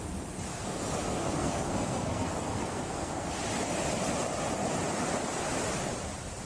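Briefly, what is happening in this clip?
Sea surf breaking on a pebble beach.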